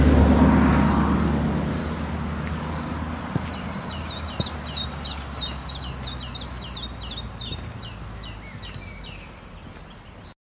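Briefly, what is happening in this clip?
Outdoor woodland ambience.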